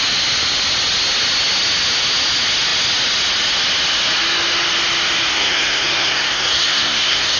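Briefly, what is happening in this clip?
Angle grinder and cordless drill running together: the drill spins a wooden dowel against the grinder's disc to shape it into a lever knob.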